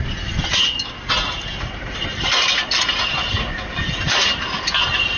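Borewell drilling rig at work: a steady machine hiss and hum with a handful of sharp metallic clanks at irregular intervals.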